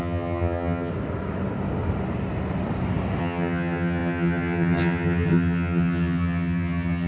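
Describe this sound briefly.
A motor vehicle passing on the road.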